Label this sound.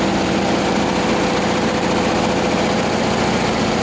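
embroidery machine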